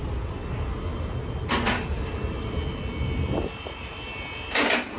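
Steady low street-traffic rumble, with two short noisy bursts about one and a half and four and a half seconds in, the second one the loudest.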